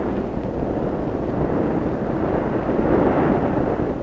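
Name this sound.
rapids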